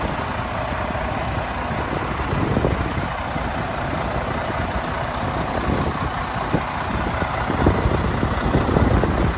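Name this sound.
truck engine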